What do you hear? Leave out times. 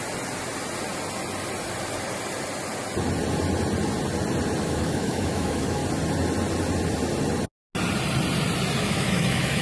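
Steady engine and airflow noise inside a firefighting aircraft's cabin in flight.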